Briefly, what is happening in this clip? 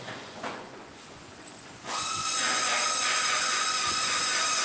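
Light clicks and knocks of hardware being handled.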